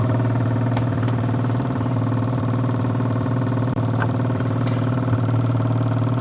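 Free-piston laminar flow Stirling (thermoacoustic) engine running at its resonant frequency, its glass piston oscillating rapidly back and forth in the glass bore. It makes a steady low hum with many overtones.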